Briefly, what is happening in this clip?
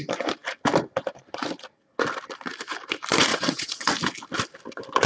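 Hands tearing open the plastic wrap and cardboard of a 2020 Bowman Chrome baseball card box.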